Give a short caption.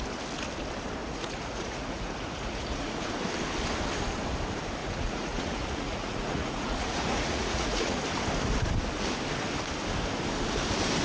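Whitewater rapids rushing around a kayak.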